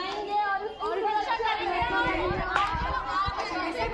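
Several voices talking over one another, with a few low thumps on the microphone between about two and three and a half seconds in.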